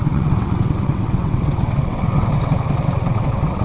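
Classic scooter's small two-stroke engine idling steadily, a rapid, even low pulsing.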